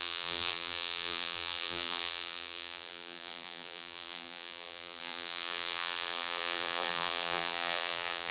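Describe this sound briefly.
Chopped onions, capsicum and tomatoes sizzling in oil in a nonstick kadai while a spatula stirs them, with light scraping clicks.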